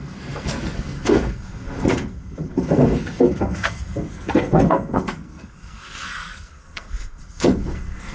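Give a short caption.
Sawn wooden boards knocking and clattering as lumber is handled and stacked, an irregular series of sharp knocks.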